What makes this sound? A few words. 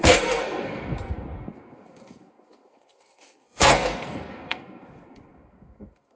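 gun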